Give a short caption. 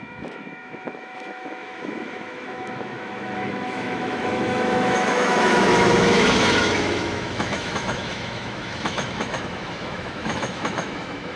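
A KiwiRail DL class diesel-electric locomotive sounds one long horn blast as it approaches.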